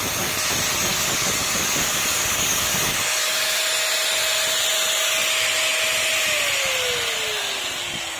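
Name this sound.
angle grinder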